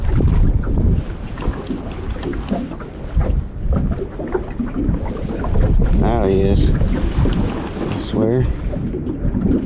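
Wind buffeting the microphone in a steady low rumble while a Piscifun Chaos XS baitcasting reel is cranked against a hooked catfish. A man's voice makes two short sounds, about six and eight and a half seconds in.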